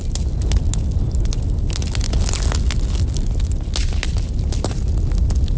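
Spatula scraping and knocking against a metal kadai while chicken pieces with onion and tomato are stirred, irregular clicks over a steady low hum.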